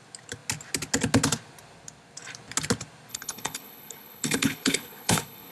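Computer keyboard keys clicking in short irregular bursts as a short terminal command is typed, with a few louder key strikes near the end.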